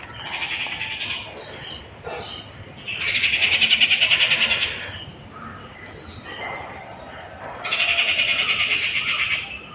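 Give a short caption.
Outdoor birdsong.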